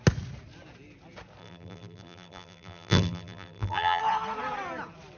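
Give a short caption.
Volleyball rally.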